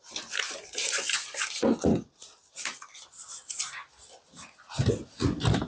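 Scattered clicks and rustles of hands handling an incubator and its controls, with two brief low vocal sounds, about one and a half seconds in and again near the end.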